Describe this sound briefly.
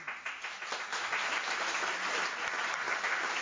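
Audience applauding.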